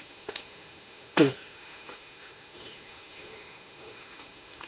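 A person spitting out after brushing teeth: one loud, short spit with a falling vocal sound about one and a half seconds in, after a few small clicks, then only faint small sounds.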